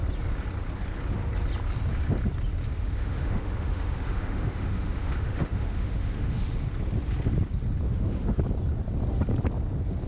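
Steady low rumble of wind on the microphone mixed with tyre noise as an ICE Adventure HD recumbent trike rolls along a tarmac road, with a few small knocks.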